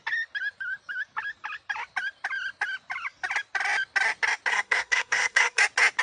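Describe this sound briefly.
Female red junglefowl (wild hen) clucking.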